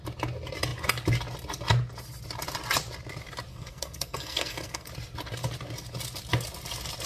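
Paperboard headphone box being opened by hand: irregular scrapes, taps and crinkles as the flap and packaging are worked loose, with a few sharper knocks in the first few seconds.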